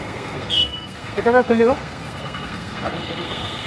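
Street traffic background, with a short high-pitched beep about a second in and a faint thin high tone in the second half.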